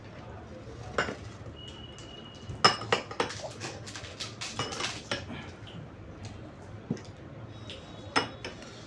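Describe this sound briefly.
Spoon and cutlery clinking and scraping against bowls and plates while food is served and eaten.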